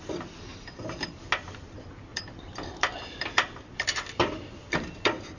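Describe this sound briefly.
Irregular metallic clicks and knocks of hand tools and lawn-tractor parts being handled while a greased pulley and the transmission belt are refitted.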